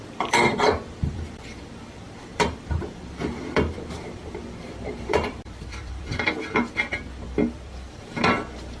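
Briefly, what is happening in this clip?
Scattered metal clinks, taps and knocks as the parts of an old copper hand sprayer are handled and worked with a screwdriver on a wooden bench.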